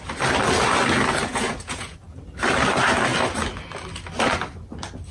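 Paper fast-food bag and wrappers rustling and crinkling as they are handled, in a few separate stretches with a short pause about halfway through.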